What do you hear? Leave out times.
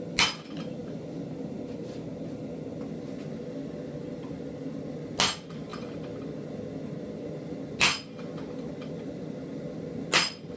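Hammer striking a hand-held cutter chisel into a steel animal head held in a vise, carving nostril detail.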